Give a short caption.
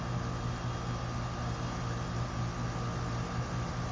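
Old York 3.5-ton R22 heat pump outdoor unit running with a steady compressor hum.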